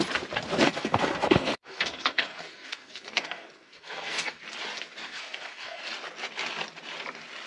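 Footsteps crunching on loose rock and gravel. After an abrupt cut about one and a half seconds in, gloved hands scrape through rubble and small stones, rocks clinking.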